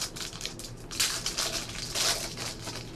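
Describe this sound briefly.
A trading card box and its foil-wrapped pack being handled and opened.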